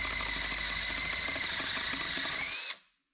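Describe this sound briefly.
Power drill with a 1/4-inch bit drilling out a steel ball-joint rivet in a control arm, running steadily.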